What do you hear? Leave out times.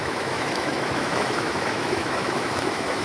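Steady churning and splashing water as a crowded catch of milkfish thrashes in the shallows against a seine net.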